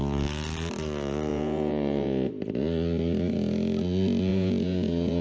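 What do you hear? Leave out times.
TVS Max 100 motorcycle engine revving, its exhaust blown out through a metal loudspeaker horn fitted to the silencer: a loud, buzzy horn-like note that rises and falls many times with the throttle.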